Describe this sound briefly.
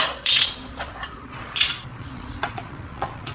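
Small hard plastic toy parts being handled.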